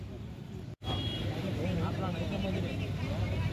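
Outdoor street background: a steady low rumble of traffic and engines with people talking over it. A brief dropout about half a second in, after which the voices and rumble are louder.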